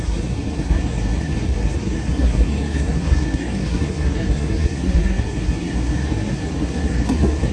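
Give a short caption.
Steady low rumble with a faint, steady high whine above it, slowly growing louder; no gunshots.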